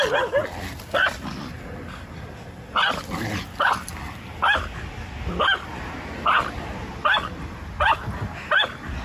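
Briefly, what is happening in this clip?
Small white dog barking in alarm at an unfamiliar statue.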